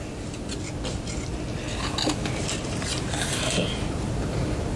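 Crisp crunching and clicking of small treats being bitten and chewed, loudest between about two and four seconds in.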